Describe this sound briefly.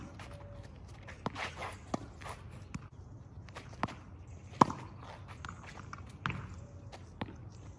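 Street tennis rally on asphalt: sharp pops of a racket striking a tennis ball and the ball bouncing on the road, at irregular intervals, with shoes scuffing the road between.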